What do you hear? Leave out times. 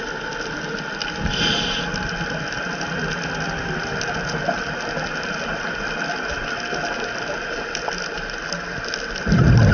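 Scuba diver breathing through a regulator underwater.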